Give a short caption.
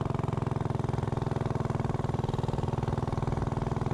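Tillotson 212 single-cylinder minibike engine running at full throttle on a top-speed run.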